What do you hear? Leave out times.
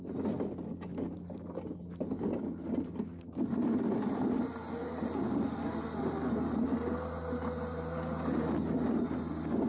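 Razor Crazy Cart's electric drive motor whining.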